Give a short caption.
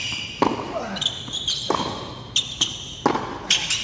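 Tennis rally on a hard court.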